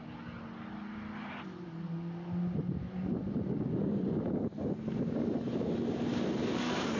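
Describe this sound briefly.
Peugeot 106 XSi's four-cylinder petrol engine driven hard, the revs climbing and falling again and again as it works through a course of tight turns.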